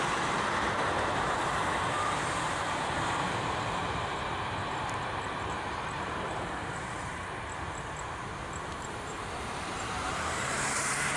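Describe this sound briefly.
Airbus A320 jet airliner landing.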